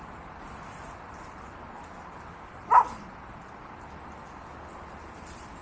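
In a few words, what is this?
dog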